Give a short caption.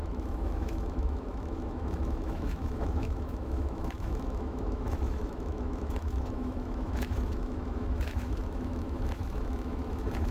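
Steady low rumble of a van's engine and road noise heard inside the cabin while driving, with a few brief clicks or rattles here and there.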